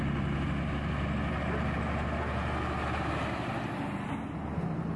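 Kenworth T880 truck's Cummins diesel engine running with a steady low drone, its note dipping slightly about four seconds in before settling again.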